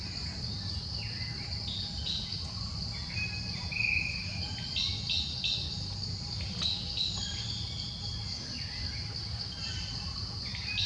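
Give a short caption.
Steady, high-pitched drone of insects in the trees.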